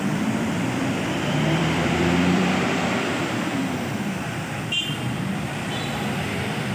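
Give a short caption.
Intercity coach engine pulling away and accelerating.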